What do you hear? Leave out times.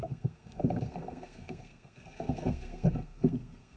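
Handling noise on a plastic kayak as a fish is landed: irregular bumps, knocks and rustling of rod, line and hands against the hull, in bursts with quieter gaps.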